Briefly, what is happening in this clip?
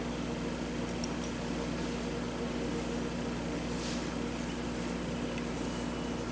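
A low steady hum under quiet room tone.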